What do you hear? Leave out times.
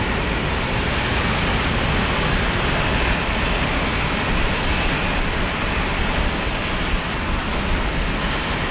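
Boeing 787-9 with Rolls-Royce Trent 1000 turbofans taxiing at low thrust: a steady rushing engine noise with a faint high whine.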